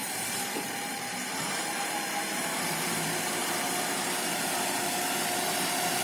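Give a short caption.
Diesel engine of an Aimix AS2.6 self-loading concrete mixer running steadily.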